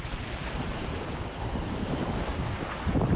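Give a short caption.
Ocean surf washing up a sandy beach, with wind buffeting the microphone.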